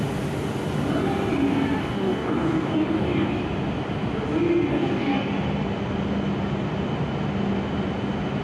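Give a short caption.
Hokuriku Shinkansen E7 series trainset rolling slowly into a platform with a steady rumble.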